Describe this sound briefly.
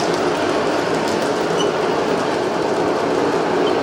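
Model railway steam locomotive and its passenger coaches running along the track: a steady electric-motor hum with the noise of the wheels rolling on the rails.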